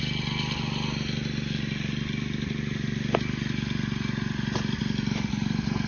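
Small petrol engine of a brush cutter (grass cutter) idling steadily, with a few faint clicks.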